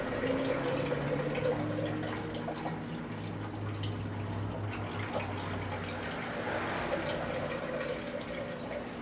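Freshly pressed juice dripping and trickling from a manual juice press into a glass jar as the pulp bag is squeezed, faint over a low steady hum.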